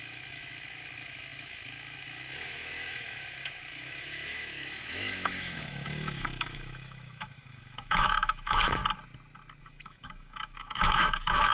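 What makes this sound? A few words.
dirt bike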